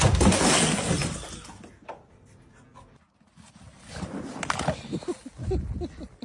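A large LEGO model crashing down and its pieces clattering and scattering for about two seconds. After a short gap, dogs panting and making short excited sounds.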